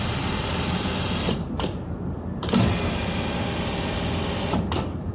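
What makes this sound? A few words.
power seat motor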